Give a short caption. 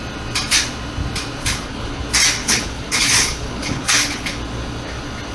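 Irregular rustling, scraping and knocking from someone working in the ceiling space above a wooden ceiling, pulling fire-alarm detector wire, over a steady low hum.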